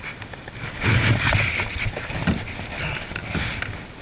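Water splashing and sloshing beside a kayak as a caught redfish is lowered over the side and released, with a few short knocks; loudest in a burst starting about a second in.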